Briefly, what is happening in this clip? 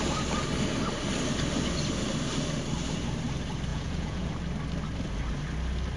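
Herd of plains zebras galloping past over a dusty dirt track, their hoofbeats mixed into a loud, steady rush of wind on the microphone over a low engine hum.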